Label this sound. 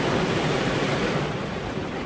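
rain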